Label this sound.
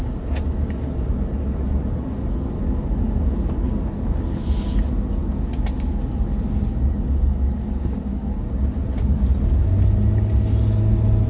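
car interior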